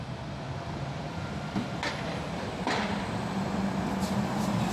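Regional coach pulling in, its engine hum steadily growing louder as it draws near. Two sharp clicks sound a bit under a second apart, about two seconds in.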